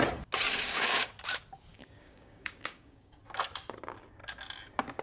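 A short loud scrape of cardboard packaging about half a second in, then scattered light clicks and knocks of hands handling a trolling motor's metal bow mount and its parts.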